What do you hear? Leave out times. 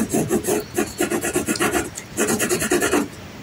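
A 10B graphite pencil shading on paper: quick back-and-forth strokes rubbing and scratching, faint.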